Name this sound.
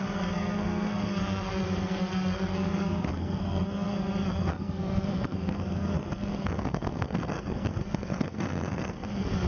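drone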